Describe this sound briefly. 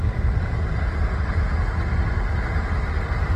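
2001 Kenworth T800 day cab tractor's diesel engine running as the truck drives slowly across the yard.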